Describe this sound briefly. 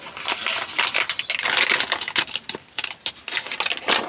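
Stiff foil trading cards being handled and swapped between the hands, in bouts of rustling and sliding card.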